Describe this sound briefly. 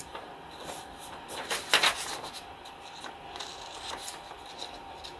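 Scissors snipping paper, trimming a corner round: a few quiet, scattered short snips with light paper handling between them.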